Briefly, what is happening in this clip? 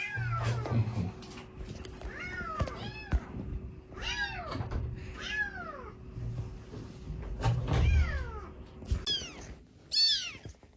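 A tiny kitten mewing over and over, high calls that each fall in pitch.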